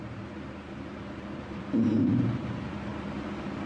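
A pause in speech: steady hiss and a low hum from the microphone line, with one short, low voice sound about two seconds in.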